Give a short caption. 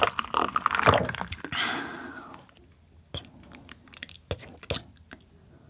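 Close-miked chewing and wet mouth sounds of someone eating raw tuna sashimi, with irregular small clicks and smacks.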